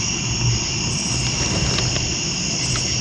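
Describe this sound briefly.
Summer night chorus of insects: a steady shrill trilling with a faster regular pulsing call above it. A few sharp clicks from handling hook and tackle in a boat come through.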